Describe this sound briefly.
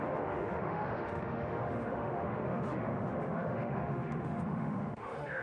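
A formation of CF-18 Hornet fighter jets flying over.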